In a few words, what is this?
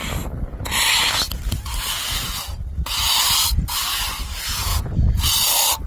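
trowel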